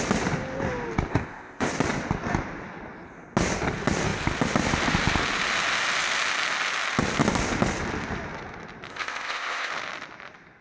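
Aerial firework shells bursting one after another: several sharp bangs, each followed by a dense crackle of stars that swells through the middle and dies away near the end.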